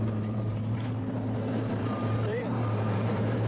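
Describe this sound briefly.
Heavy diesel engine of a tracked logging machine running steadily under light load as the machine moves on a trailer, its pitch wavering slightly.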